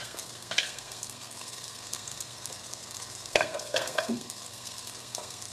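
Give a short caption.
Electric skillet sizzling steadily as blended cream sauce is poured over the hot fettuccine.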